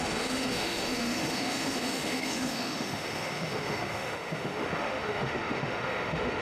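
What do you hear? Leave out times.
Freight train hauled by an EF64 electric locomotive running past, with wheels clicking over rail joints and a high wheel squeal.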